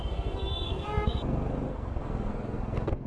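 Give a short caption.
Royal Enfield Classic 350 single-cylinder engine running under a heavy low rumble while the bike is ridden.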